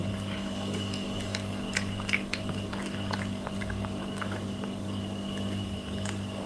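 A cat chewing cat food from a plate: soft, irregular clicks and smacks, loudest about two seconds in. A faint steady hum runs underneath.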